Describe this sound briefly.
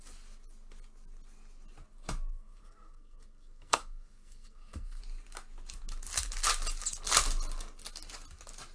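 A baseball card pack's foil wrapper being torn open and crinkled: a few sharp clicks.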